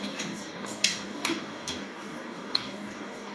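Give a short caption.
Small magnet rubbed along a steel sewing needle, giving irregular light clicks and scrapes as the metal pieces strike and slide against each other, over a faint steady low hum.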